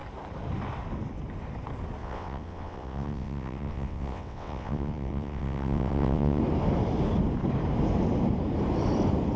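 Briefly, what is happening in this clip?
Wind buffeting the microphone of a camera carried by a skier speeding downhill, mixed with the hiss and scrape of skis on packed snow.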